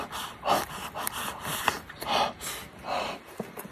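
A person eating: short puffs of breath out through the mouth, about two a second, while chewing a mouthful of food, with a few sharp clicks between them.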